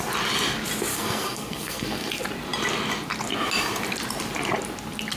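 Metal forks clinking and scraping on plates and bowls while eating: quiet, scattered small clicks.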